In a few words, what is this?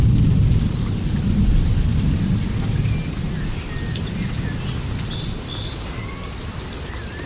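rain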